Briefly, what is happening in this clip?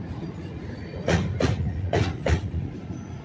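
Loaded freight wagons rolling slowly past close by: repeated clanks as the wheels cross rail joints, in irregular groups, over a steady low rumble.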